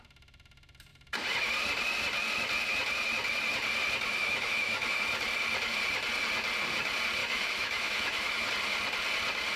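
Turbocharged, fuel-injected Predator 420cc single-cylinder engine cranked on its electric starter, turning over steadily for about ten seconds without firing. The cranking starts suddenly about one and a half seconds in and cuts off near the end.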